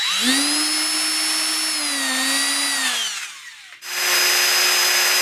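Electric drill motor drilling at a small rivet in a phenolic plate. It winds down, starts up again with a rising whine, runs steadily for a few seconds with a slight dip, and winds down once more. Near the end a steady whine at a different pitch starts and stops abruptly.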